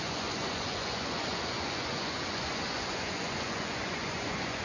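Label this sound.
waterfall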